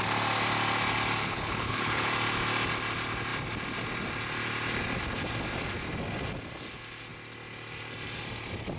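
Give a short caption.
Small engine of a vintage two-wheel walking tractor pulling a sickle-bar mower, running steadily under load while cutting grass.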